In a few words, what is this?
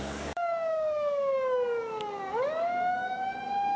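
fire engine siren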